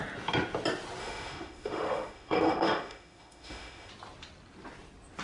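Kitchen bowls handled on a countertop: a few light knocks, a short scrape about two seconds in, then a loud clank with a brief metallic ring about two and a half seconds in, followed by faint ticks.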